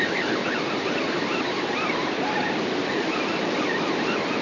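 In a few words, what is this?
surf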